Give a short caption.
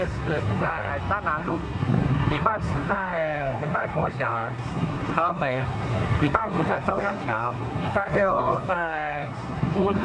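A man speaking Chinese steadily, listing days of the week and places, over a steady low hum.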